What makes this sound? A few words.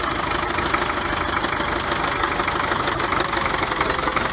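tractor engine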